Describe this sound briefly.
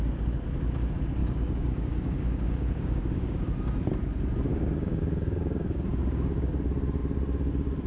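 Kawasaki Ninja 400's parallel-twin engine running as the motorcycle rides through slow traffic, heard from the bike itself.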